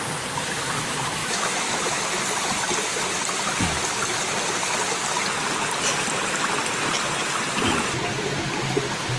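Steady rushing of a flowing stream.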